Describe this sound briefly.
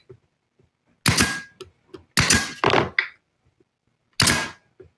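Senco pneumatic nailer firing fasteners into a small plywood box.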